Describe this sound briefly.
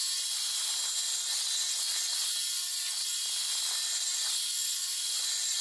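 Electric motor turning a grinding stone against granite: a steady high grinding hiss, with a faint motor whine that fades in and out as the stone is pushed back and forth along the rail.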